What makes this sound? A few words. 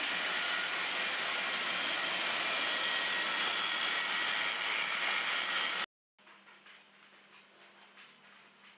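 textile machine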